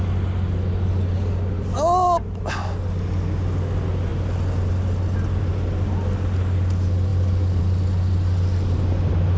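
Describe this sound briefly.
A steady low engine drone.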